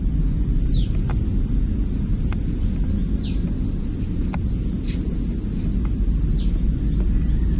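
Steady low outdoor rumble with a faint high steady whine, broken every couple of seconds by a short falling chirp, and a few light clicks.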